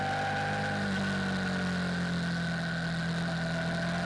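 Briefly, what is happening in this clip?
KTM 990 Supermoto R's LC8 V-twin engine running under way.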